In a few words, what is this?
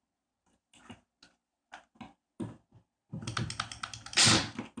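cordless driver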